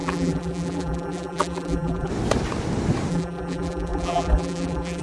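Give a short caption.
Tennis rally.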